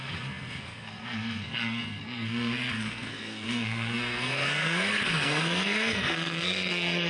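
Ford Sierra Cosworth rally car's turbocharged four-cylinder engine under hard acceleration, its revs climbing and dropping several times with gear changes and lifts of the throttle, loudest in the second half. Tyres hiss on the wet tarmac.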